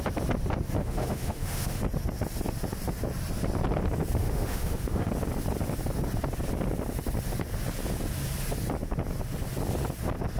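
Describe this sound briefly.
Sargo 31 motorboat pounding through short, steep storm waves: hull slaps and spray rush past in quick irregular bursts, over a heavy wind buffeting the microphone.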